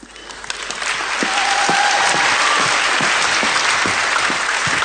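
Audience applauding: the clapping builds up over the first second and holds steady, with a louder surge near the end.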